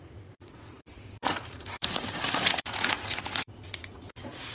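Paper crinkling and rustling as a filled tortilla wrap is rolled up tightly in it. It is loudest from about one and a half seconds in, and there is a shorter crinkle near the end.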